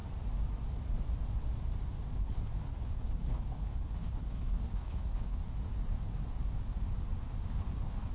Berlin, Tempelhofer Feld - former shooting range, ambience
01:00 Berlin, Tempelhofer Feld
Deutschland, 2 June 2020, 01:00